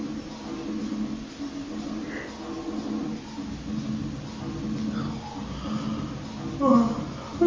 Ein Bild macht durch, Der Kanal, Weisestr. 59
Die Maler während der Entstehungsphase des Triptychons, Freitag nacht, im Kanal, Prozessgalerie.
Deutschland, European Union